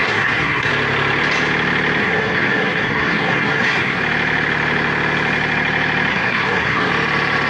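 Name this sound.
tractor engine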